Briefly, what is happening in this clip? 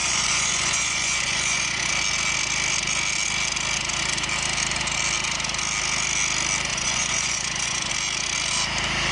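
Handheld electric angle grinder with an abrasive disc grinding a steel rail, a loud steady whine over the grinding noise.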